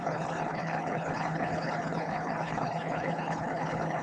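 Heavy wrecker tow truck's diesel engine idling, a steady unchanging low hum.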